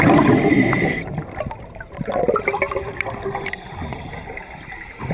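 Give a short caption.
Scuba diver breathing underwater through a regulator.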